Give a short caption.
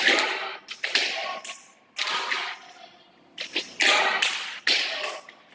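Tap shoes striking a wooden floor.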